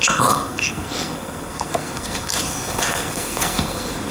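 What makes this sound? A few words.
mouth sounds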